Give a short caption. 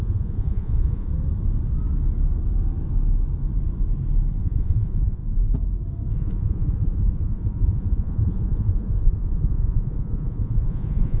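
Road and tyre rumble heard inside the cabin of a Peugeot e-2008 electric car driving at city speeds, with the faint whine of its electric motor sliding up and down in pitch as it speeds up and slows.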